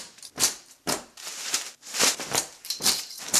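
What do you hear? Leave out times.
Clothes on hangers being handled and dropped onto a bed.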